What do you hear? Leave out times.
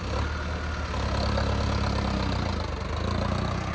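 Heavy diesel machinery engines running.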